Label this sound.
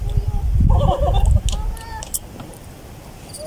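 wind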